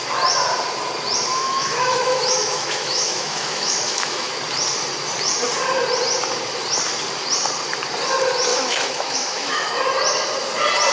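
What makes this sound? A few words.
insect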